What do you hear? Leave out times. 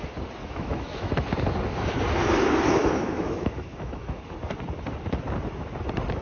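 Diesel-hauled passenger train running on the rails, heard from inside a carriage open to the breeze: a steady rattle and clatter of wheels on track mixed with wind rushing past the microphone.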